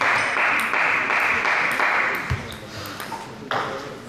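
Table tennis ball struck and bouncing in quick succession, about three hits a second for some three seconds, each hit ringing in a large sports hall; a single louder knock comes near the end.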